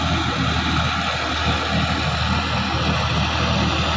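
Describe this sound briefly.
Sonalika DI 50 RX tractor's diesel engine running steadily under load as it drags a rotary tiller through paddy mud, puddling a flooded rice field.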